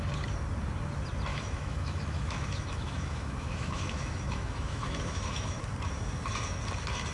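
Inline skate grinding down a long metal kinked handrail: a steady scraping rumble with a sharp clack about once a second.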